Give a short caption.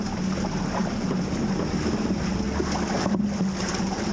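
Jeep Trailhawk's engine running with a steady hum while driving the trail, under wind noise on the microphone and scattered small clicks and knocks.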